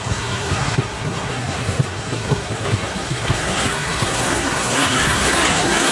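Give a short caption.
VR Class Tk3 steam locomotive and its passenger coaches running past on the track, wheels rattling over the rails.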